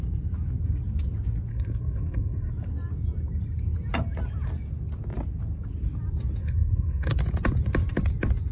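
Low wind rumble on the microphone, with a few soft clicks partway through. About seven and a half seconds in comes a quick run of sharp clicks and taps, the loudest sounds.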